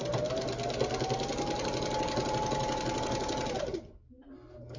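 Electric sewing machine stitching a seam at speed. The motor's whine rises as it speeds up, holds steady with the rapid ticking of the needle, then winds down and stops about four seconds in.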